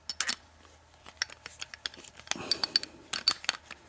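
Steel Phillips screwdriver tapping and scraping on a steel padlock body as it is fitted to the screw: irregular sharp metallic clicks, some with a short ring, a couple shortly after the start and then a denser run through the second half.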